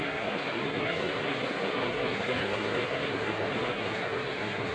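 Polyester popcorn production machinery running with a loud, steady rushing noise. A low hum joins about two and a half seconds in.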